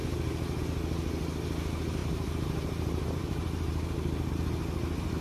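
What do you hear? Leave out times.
An engine running steadily with an unchanging low drone.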